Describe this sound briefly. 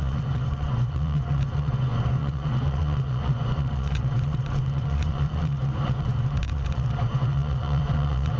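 Steady low wind rush on the microphone of a camera mounted on a racing bicycle moving at speed, with road noise from the tyres on asphalt.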